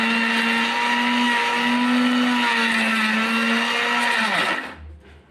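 Electric mixer grinder running at full speed, grinding biscuits to powder in its steel jar, with a steady high motor whine. About four seconds in it switches off and the motor winds down, its pitch falling until it stops.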